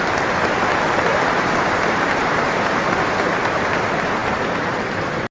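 A large crowd applauding steadily in an arena. The applause cuts off abruptly about five seconds in.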